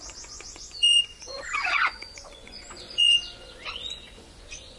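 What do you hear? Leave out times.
Green-cheeked (red-crowned) Amazon parrot calling.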